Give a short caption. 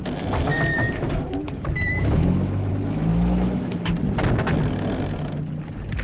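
Modified GMC M211 military cargo truck's engine labouring in low gear, its pitch rising and falling as it is revved.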